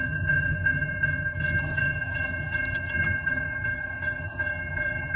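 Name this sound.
train horn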